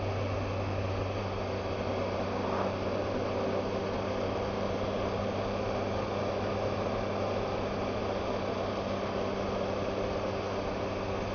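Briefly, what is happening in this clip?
Motorcycle engine under way with wind noise.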